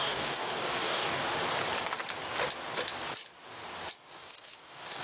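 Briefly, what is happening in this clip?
Knife blade shaving thin curls off a wooden stick to make feather sticks, a run of scraping strokes, while raindrops pop sharply and irregularly on the tarp shelter overhead.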